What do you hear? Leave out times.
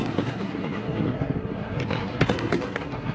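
Aerial fireworks shells bursting in quick succession, a dense barrage of sharp bangs over a continuous low rumble.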